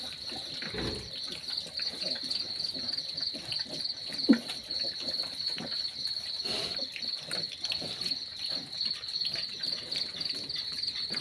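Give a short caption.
A cricket's continuous high, fast-pulsing trill, with scattered small scuffs and knocks from piglets rooting in straw on a dirt floor.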